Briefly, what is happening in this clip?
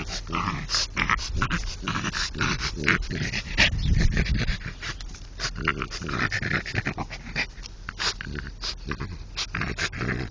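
French Bulldog breathing noisily close to the microphone, a rapid string of short snuffles and grunts, the typical noisy breathing of a flat-faced breed.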